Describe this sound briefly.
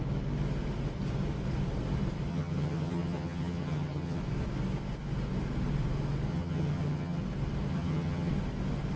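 A steady low mechanical hum that does not change.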